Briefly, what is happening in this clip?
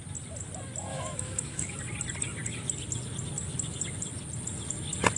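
Spotted doves cooing.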